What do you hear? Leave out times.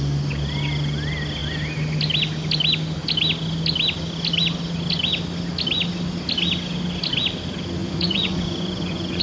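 Birds calling over a steady high insect trill.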